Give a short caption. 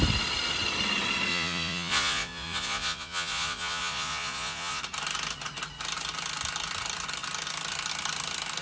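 Cordless drill running under load as its bit bores into the steel body panel of a Ram Promaster van, a steady motor whine with a couple of low bumps.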